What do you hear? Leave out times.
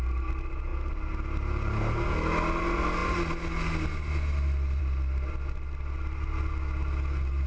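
Motorcycle engine recorded onboard while riding, its revs rising and falling in smooth glides, under a heavy low wind rumble on the microphone.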